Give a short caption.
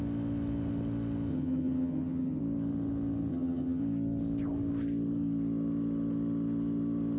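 Small 125 cc single-cylinder mini motorcycle engine running at a steady cruising speed, holding one even note throughout.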